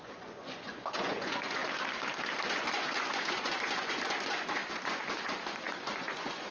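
A bowling ball knocks down a lone remaining pin about half a second in, converting a spare, and the audience breaks into applause that continues until near the end.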